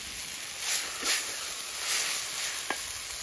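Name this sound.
stirring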